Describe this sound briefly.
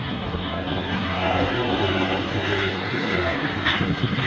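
Heavy road traffic close by: the engines of trucks, a bus, cars and auto-rickshaws running in a steady din, with vehicle horns tooting briefly now and then.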